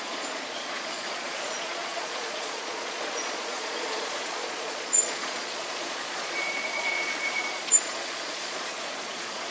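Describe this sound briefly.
Steady outdoor background noise with an even high hiss throughout.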